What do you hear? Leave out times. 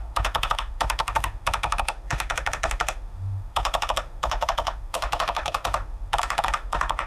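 Razer BlackWidow V4 Pro full-size mechanical keyboard with Razer Yellow linear switches being typed on. Short runs of keystrokes with pauses come first.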